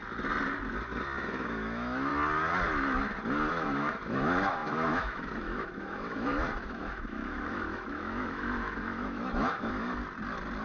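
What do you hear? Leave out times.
Enduro dirt bike engine being ridden off-road, its revs rising and falling over and over.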